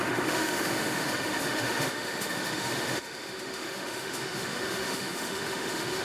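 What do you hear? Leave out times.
Rockland engine lathe running under power, its chuck spinning, with a steady mechanical hum and a few held tones from the headstock gearing and 7.5 kW motor.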